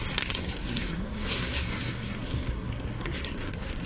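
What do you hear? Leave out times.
People eating in a car: chewing, with small clicks and crackles of paper wrappers and napkins, over a steady low rumble.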